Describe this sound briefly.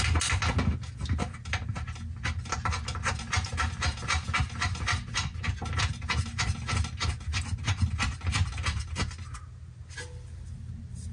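Small metallic clicks, ticks and scrapes as transmission pan bolts are threaded in by hand on an Allison 1000 transmission pan.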